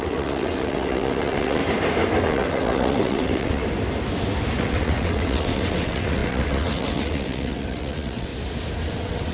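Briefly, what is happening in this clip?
Intermodal freight train's cars rolling past with a steady, loud rolling noise.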